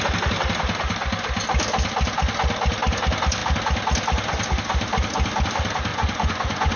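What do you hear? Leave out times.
Single-cylinder diesel engine of a three-wheeled công nông dump truck chugging in a steady fast beat while the tipped bed unloads soil.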